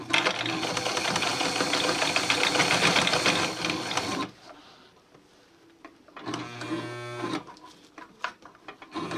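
Electric sewing machine stitching through camouflage fabric in three runs: a fast run of about four seconds, a short slower run with separate stitch strokes about six and a half seconds in, and another run near the end, each with the motor humming under the needle's clatter.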